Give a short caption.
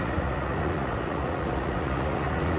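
Electric street trams running on the rails below.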